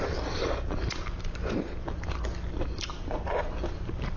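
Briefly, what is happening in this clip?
Close-miked crunching and chewing of crispy fried dough twists: a quick, uneven run of crunches throughout, with wet mouth sounds between bites.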